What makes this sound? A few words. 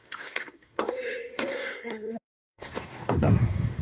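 frying food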